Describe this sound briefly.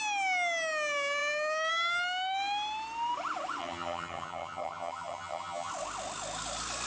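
Fire engine sirens.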